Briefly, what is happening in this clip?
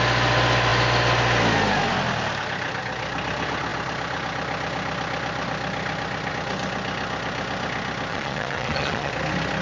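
Kubota compact tractor's diesel engine running at high revs as the front loader works a stump out of the ground.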